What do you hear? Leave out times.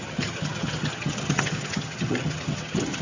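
Soya chaap pieces shallow-frying in hot oil in a kadai: a steady sizzle with scattered small crackles, over a low steady hum.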